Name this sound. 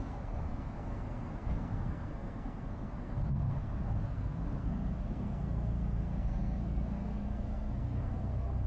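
traffic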